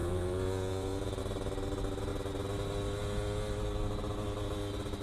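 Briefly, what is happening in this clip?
Yamaha F1ZR's 110cc two-stroke single-cylinder engine under way, its revs climbing and dropping several times as the throttle is opened and closed, with the raspy two-stroke note.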